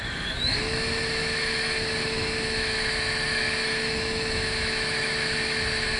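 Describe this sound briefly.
Wind rushing past the GWS Slow Stick's airframe.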